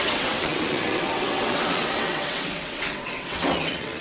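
Passenger lift car travelling down one floor with a steady running noise. Near the end the sliding doors open.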